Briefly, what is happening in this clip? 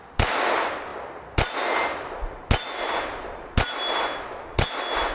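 Ten gunshots at a steel target.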